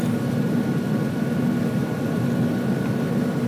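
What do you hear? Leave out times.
Cabin noise of a Boeing 737-700 climbing after takeoff, heard from a window seat over the wing: the CFM56-7B turbofan engines and the rushing air make a steady low drone, with faint steady whining tones above it.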